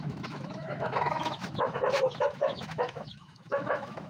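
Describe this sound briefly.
Chickens clucking.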